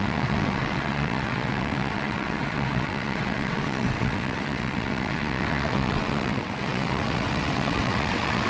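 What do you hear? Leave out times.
Steady road noise heard from inside a moving vehicle at speed: tyres and engine running, with gentle swells in level.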